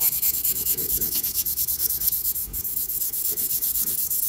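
Double-sided buffer block rubbed back and forth over a diecast model car's clear window unit, a faint scratchy rubbing in quick, regular strokes, polishing the scuffed glazing clear.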